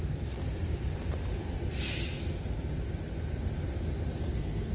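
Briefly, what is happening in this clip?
City bus engine running with a steady low drone, heard from inside the passenger cabin while riding.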